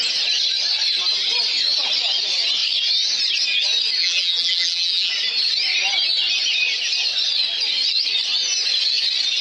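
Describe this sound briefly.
Oriental magpie-robin (kacer) singing a continuous, dense stream of rapid high whistles and chirps.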